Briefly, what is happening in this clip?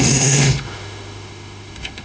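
A full-size hacksaw cutting the starting slot in a tiny 3 mm steel spigot held in a vise.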